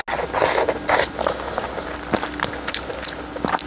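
Close-miked biting and chewing of soft braised offal in sauce: a string of short wet mouth clicks and smacks.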